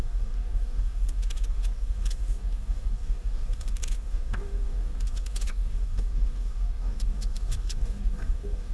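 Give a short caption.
Scattered light clicks and taps of small objects being handled, over a steady low hum.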